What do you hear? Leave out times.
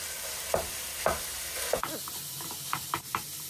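Ground beef sizzling in an oiled nonstick frying pan while a wooden spatula chops and breaks it up, knocking and scraping against the pan.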